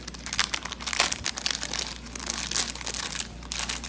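Plastic jewelry packaging crinkling as a pair of earrings on their card is pushed back into it: a run of quick rustles with one sharper crackle about a second in.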